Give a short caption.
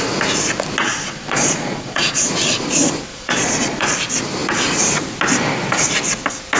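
Chalk writing on a chalkboard: faint, irregular sharp taps and short scratches as each stroke of an equation is written.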